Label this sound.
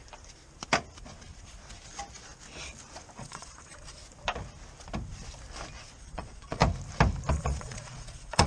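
hand tools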